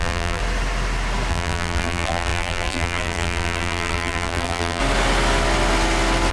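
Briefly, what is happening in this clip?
1964 Ford Thunderbird's power convertible-top mechanism cycling over a steady low mechanical hum: motor whine that drifts in pitch.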